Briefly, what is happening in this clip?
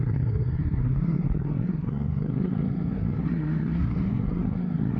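Ducati Streetfighter V4's V4 engine pulling away and accelerating, its pitch climbing steadily.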